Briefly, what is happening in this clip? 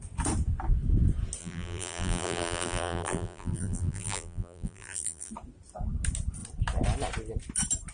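Clicks, clinks and rattles of metal parts and a wiring harness being handled on a partly reassembled Honda Beat FI scooter engine.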